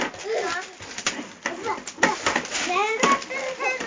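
Wrapping paper crinkling and tearing as a child unwraps a gift, under short bursts of talk.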